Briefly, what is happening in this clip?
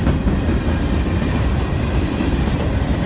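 Freight cars rolling past: a loud, steady rumble of steel wheels on rail, with repeated clacks as the wheels cross rail joints.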